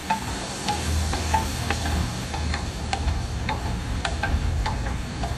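Bamboo wind chime, its tubes knocking together irregularly in the breeze, each knock ringing briefly. Wind rumbles on the microphone underneath, stronger from about half a second in.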